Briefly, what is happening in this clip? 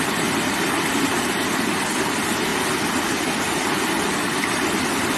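Shallow river rushing over rocks and stones: a steady, even rush of flowing water.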